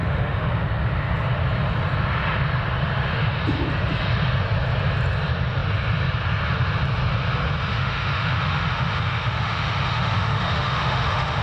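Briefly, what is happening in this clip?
Jet airliner's engines running loud and steady, with heavy low rumble and tones that slowly fall in pitch as the aircraft passes.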